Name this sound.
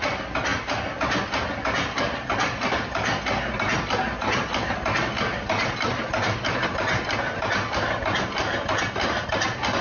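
steam engine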